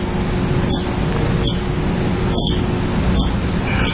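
Computer mouse clicking: about six single, sharp clicks spaced roughly a second apart, over a faint steady hum.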